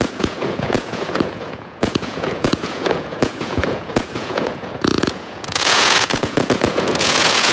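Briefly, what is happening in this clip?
Surex SFC193 '5 in 1' 193-shot consumer fireworks battery firing.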